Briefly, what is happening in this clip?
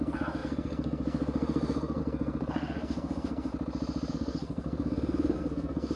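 Dirt bike engine idling steadily with a fast, even pulse.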